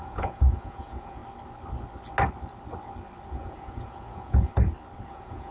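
A few short, soft knocks and clicks: one about half a second in, a sharper click in the middle, and two close together near the end. A faint steady hum runs underneath.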